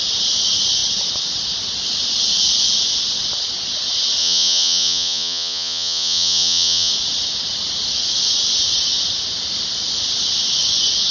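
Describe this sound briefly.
Chorus of cicadas.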